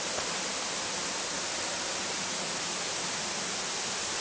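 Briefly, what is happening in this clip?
Rushing water of the Valmolina stream and the 30 m Pesegh waterfall.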